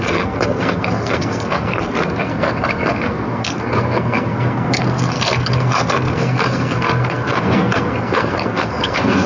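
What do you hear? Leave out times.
Close-up eating sounds: a bite into a breaded fried chicken tender.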